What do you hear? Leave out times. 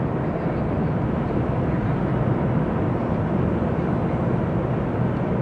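Steady low rumble of distant traffic and boat engines, with wind on the microphone.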